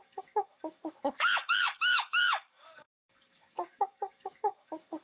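Monkey calling: a quick run of short hoots, then four loud screeches that each rise and fall in pitch. The same run of hoots and screeches starts again about three and a half seconds in.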